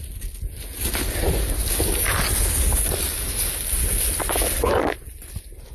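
Footsteps and brush rustling as a person walks down a forest trail, over a steady low rumble on the microphone. A louder, brief rustle comes about four and a half seconds in.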